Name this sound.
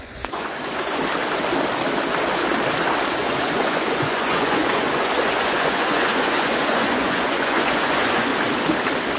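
river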